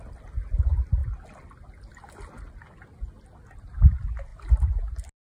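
Wind buffeting the microphone in gusts, about half a second in and again near the end, over small waves lapping against a rocky lakeshore. The sound cuts off suddenly just before the end.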